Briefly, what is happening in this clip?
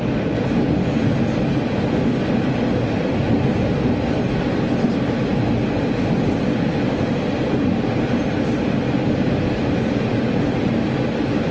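Diesel railcar running steadily through a tunnel: a loud, dense, continuous rumble of wheels, rails and engine echoing off the tunnel walls, heard from the cab.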